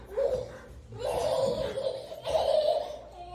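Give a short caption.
A baby laughing in repeated short bursts of high-pitched belly laughs.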